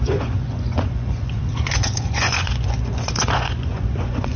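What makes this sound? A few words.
chewing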